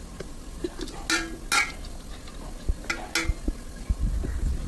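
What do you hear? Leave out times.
A metal spoon clinking and scraping against a metal cooking pot as boiled rice is spread into an even layer.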